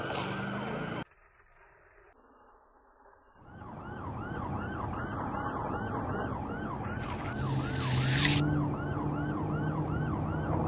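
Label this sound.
siren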